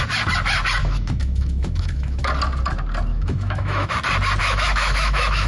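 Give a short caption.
A hand file rasping back and forth along the edge of a thin 3D-printed plastic part in quick, even strokes, flattening the edge for a glued joint.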